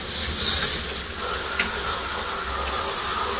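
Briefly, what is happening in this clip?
K'NEX model roller coasters running: a steady low motor hum and a whirring rattle from a coaster car on the plastic track, with scattered light clicks.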